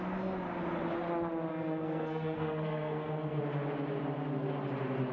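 Pilatus PC-9/A turboprop trainers flying overhead in formation: a loud, steady propeller drone whose pitch slowly falls as they fly past.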